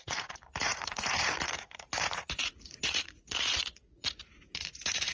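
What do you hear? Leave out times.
Glass beads and pearls being stirred and dropped by fingers in a clear plastic compartment organizer box, making repeated bursts of clinking and rattling.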